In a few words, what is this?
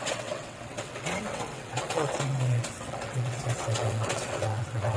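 bird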